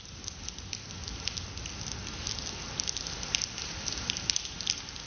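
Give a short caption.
Rain falling.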